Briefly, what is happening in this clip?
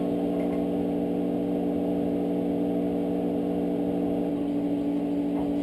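TIG welder running a steady electrical hum while tack-welding 4130 chromoly steel tubing.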